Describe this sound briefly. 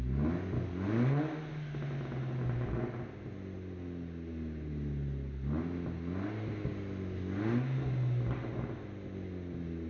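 SEAT Leon Cupra's 2.0 TFSI turbocharged four-cylinder, heard through an aftermarket 76 mm exhaust, idling and being blipped.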